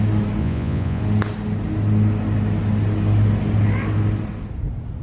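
A golf club striking a ball off the tee with a single sharp crack about one and a half seconds in, over a steady engine hum that dies away near the end.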